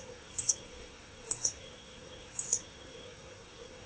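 Computer mouse button clicked four times in under three seconds, each a faint double click of press and release.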